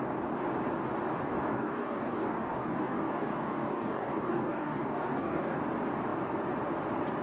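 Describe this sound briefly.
Steady cabin noise of an Airbus A330-300 in flight: an even, unchanging rush of airflow and engine noise.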